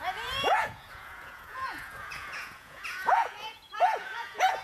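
An animal calling repeatedly: a series of short, arched calls, the loudest about a second in and in the last two seconds.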